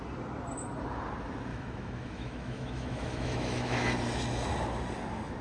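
Steady road-vehicle rumble, engine and tyre noise, swelling slightly about three and a half seconds in.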